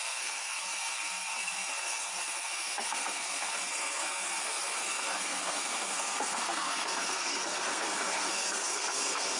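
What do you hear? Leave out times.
15-inch gauge steam locomotives and their carriages passing close by.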